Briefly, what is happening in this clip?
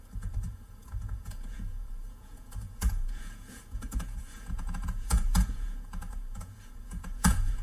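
Computer keyboard typing: irregular spurts of key clicks with short pauses between them, over a steady low hum.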